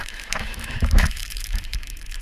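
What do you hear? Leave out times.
Snowboards sliding and carving over packed snow.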